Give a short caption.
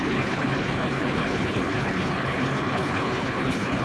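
Continuous inkjet coder's ink pump running with a steady hum during the printer's slow start-up sequence.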